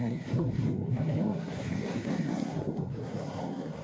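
Ride noise from a motorcycle moving along a city street: an irregular low rumble of wind and road noise, with no clear engine pitch.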